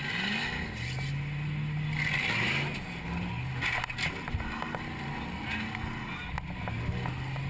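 Demolition derby car's engine heard from inside the cabin, revving up and falling back again and again as the car manoeuvres. Several sharp knocks and clanks sound about halfway through.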